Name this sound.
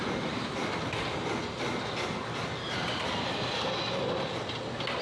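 garage door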